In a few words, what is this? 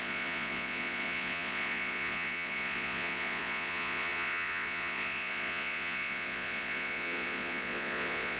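leaf blower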